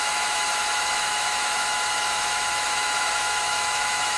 Sound effects > Objects / House appliances
MACHAppl-Blue Snowball Microphone Hair Dryer, Turn On, Run, Turn Off, Low Nicholas Judy TDC
A hair dryer turning on, running at low and turning off.